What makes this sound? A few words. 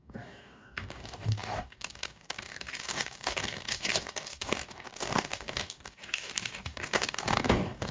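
foil wrapper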